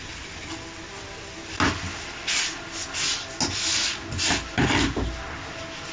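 Cloth towels rustling quietly as they are handled and pushed into the drum of a front-loading washing machine, with a sharp knock about one and a half seconds in and two more knocks close together around four and a half seconds in.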